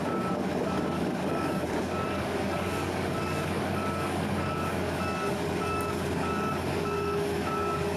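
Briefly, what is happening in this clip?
Hitachi ZX200 excavator's diesel engine running.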